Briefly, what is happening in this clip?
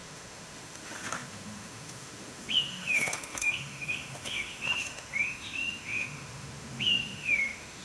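A small songbird singing.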